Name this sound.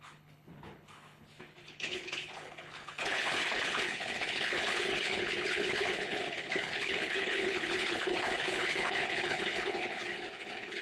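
plastic bottle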